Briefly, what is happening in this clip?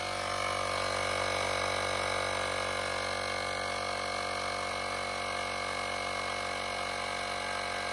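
Portable electric tyre inflator (small air compressor) running steadily, pumping up a motorcycle's front tyre from about 30 psi toward 33–34 psi.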